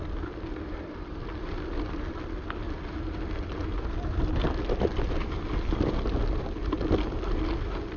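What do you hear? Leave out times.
Bicycle ride noise: wind rumbling on the microphone over the steady hiss of tyres rolling on the road, with scattered small clicks and ticks.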